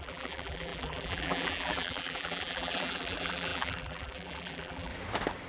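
Skis carving and scraping across packed snow on a groomed slope: a hiss that swells to its loudest about one and a half seconds in as the skier turns close by, then fades, with a couple of short sharp clicks later.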